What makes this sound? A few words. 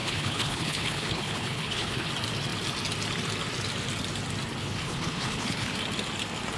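factory machinery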